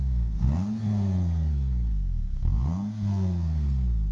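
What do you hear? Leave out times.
2010 Honda Element SC's 2.4-litre K24 four-cylinder, heard at the tailpipe of its aftermarket Injen exhaust, idling and being free-revved.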